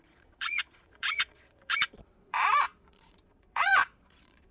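Hand socket ratchet tightening a 10mm masonry bolt into a timber post, its pawl clicking in a quick run on each return swing of the handle, about six strokes. The click rate rises and falls with each swing. The bolt is biting in soft breeze block where an 8mm fixing had kept spinning.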